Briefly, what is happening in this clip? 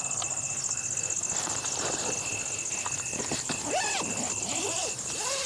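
Steady high-pitched chorus of forest insects such as crickets.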